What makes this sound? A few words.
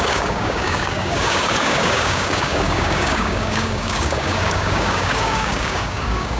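waves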